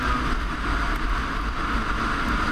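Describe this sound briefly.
Snowmobile engine running under way on the trail.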